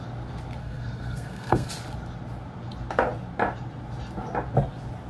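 A handful of short knocks and taps as wax is pressed and worked onto a foam mannequin head with a spatula, over a steady low hum.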